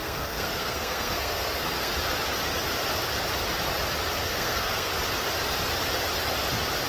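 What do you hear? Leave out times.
Heavy rain pouring down steadily, a dense unbroken hiss.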